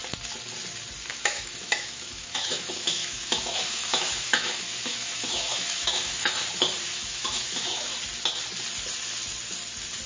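Cubed squash frying in hot oil in a metal wok with sautéed onion, garlic and ginger: a steady sizzle, with a metal spatula scraping and knocking against the pan many times as it stirs.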